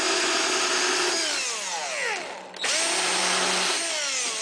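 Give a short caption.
Cordless drill spinning a bit in a hole in the plastic dash console of a zero-turn mower, enlarging the hole to fit a 12 V power socket. It runs in long stretches with its whine sagging and recovering under load.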